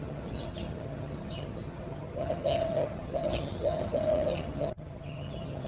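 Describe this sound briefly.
Birds calling: runs of quick, short low calls mixed with higher chirps, in two spells.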